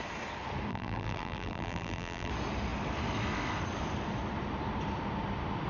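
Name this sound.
tram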